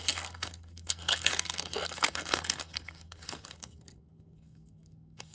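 Foil wrapper of a Pokémon trading card booster pack crinkling and tearing as it is pulled open, busy for about three seconds, then dying away to quiet handling of the cards.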